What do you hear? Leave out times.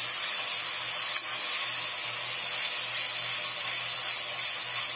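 Onion-tomato masala sizzling steadily in a metal kadai as it is fried and stirred with a steel spoon.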